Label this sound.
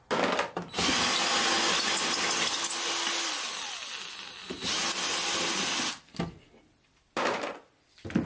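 cordless drill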